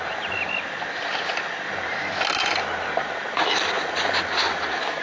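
A letter being posted into the slot of a PostNL street mailbox: paper and the slot scrape and clatter in two loud bursts about two and a half and three and a half seconds in, with smaller knocks after and a last burst at the very end.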